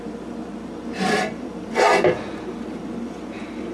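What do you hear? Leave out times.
Handling noises of a welded metal exhaust pipe on a bench scale.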